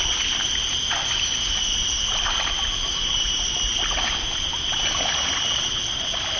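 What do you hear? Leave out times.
Steady chorus of insects from the forest, several high even tones held without a break.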